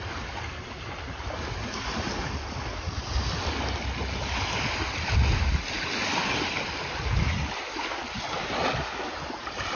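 Small waves lapping on a sandy beach, a soft steady wash, with wind gusting on the microphone as a low rumble.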